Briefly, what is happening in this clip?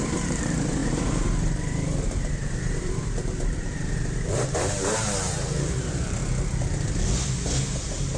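Trials motorcycle engines running on and off the throttle, the revs rising and falling again and again.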